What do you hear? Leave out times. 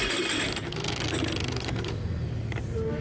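Loaded barbell set down on the gym floor at the bottom of each deadlift rep, its black bumper plates clanking and rattling on the sleeves.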